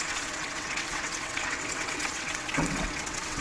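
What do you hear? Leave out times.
Cheese frying in the fat it has released in a frying pan, a steady sizzle.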